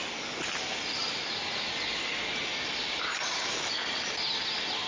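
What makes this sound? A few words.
wooden boards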